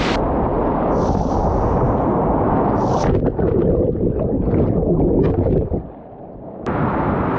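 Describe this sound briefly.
Rushing whitewater and splashing picked up by a GoPro on a kayak run, with water and wind buffeting the microphone. The sound turns muffled and clear again abruptly several times.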